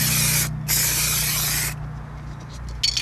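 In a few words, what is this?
spray can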